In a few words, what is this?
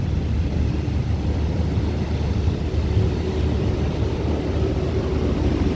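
motor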